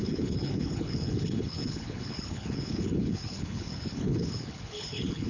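An insect chirping steadily, short high-pitched chirps about three times a second, over the low rumble of wind on the microphone.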